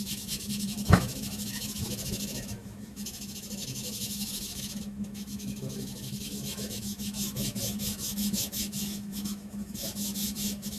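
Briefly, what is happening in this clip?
Art marker tips rubbing and scratching across paper in quick, repeated colouring strokes, in stretches separated by short pauses.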